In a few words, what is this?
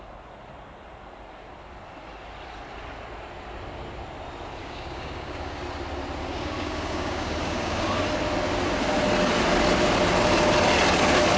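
diesel train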